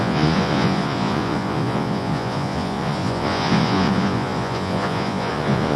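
Wind buffeting the microphone over the wash of sea water around a small open boat, with a brief knock near the end.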